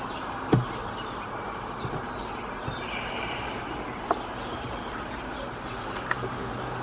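Outdoor ambience: birds chirping over a steady background hum. A single sharp knock comes about half a second in, followed by a few fainter clicks later.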